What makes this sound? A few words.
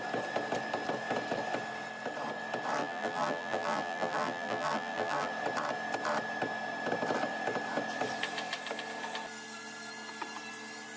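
mortising machine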